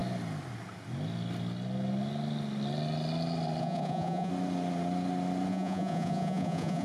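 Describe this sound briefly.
Off-road 4x4 SUV engines revving under load as they push through deep mud and water.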